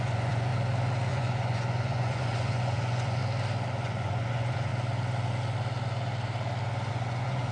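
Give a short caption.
Diesel engines of International 4366 and 4166 four-wheel-drive tractors running steadily under load while pulling chisel plows, a continuous low drone that slowly fades.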